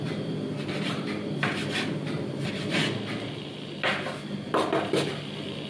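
A plastic dough scraper chopping through soft yeast dough and knocking on the countertop: a few scattered sharp taps, with a quick cluster about four to five seconds in, over a steady low hum.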